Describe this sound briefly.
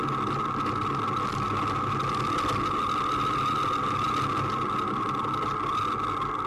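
Motorcycle engine running steadily on the move, loud and close, with a high-pitched whine held over it and a rushing noise beneath.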